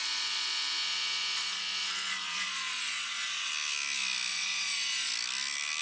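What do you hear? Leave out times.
Small handheld rotary tool with a thin cutting disc whining at high speed, its pitch dipping again and again as the disc bites into the eye of a steel sewing needle, with a high hissing grind during the cuts.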